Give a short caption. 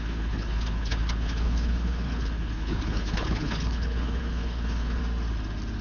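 Volvo EC25 mini excavator's diesel engine running steadily as it digs, its note dipping and shifting as the hydraulics take load, with a few sharp knocks now and then.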